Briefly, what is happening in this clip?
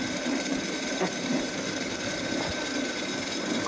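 Electric stand mixer running, its motor working flour, water and oil into a dough, with a steady whine and a few light knocks.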